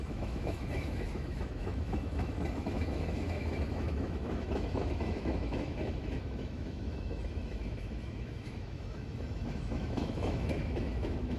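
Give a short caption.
Freight cars rolling past close by: a steady, loud rumble of steel wheels on the rails, with constant fine rattling and knocking from the cars.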